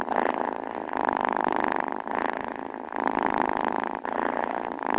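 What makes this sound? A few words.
cat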